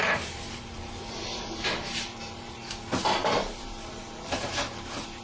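Hand-tool and wire handling on a metal amplifier chassis: a sharp click just after the start, then a short cluster of clicks and rattles about two and a half seconds in and a few lighter ones after it.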